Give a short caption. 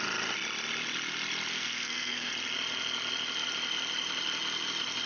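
Cordless drill running into the corner of a galvanized sheet-metal box: two short trigger pulls.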